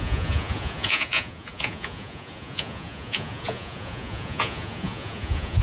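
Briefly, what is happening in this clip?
Irregular sharp clicks and knocks, about a dozen.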